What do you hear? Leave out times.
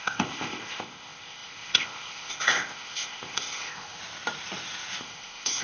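A metal spatula stirs and turns mustard greens with sweet corn in a kadhai over a steady faint sizzle.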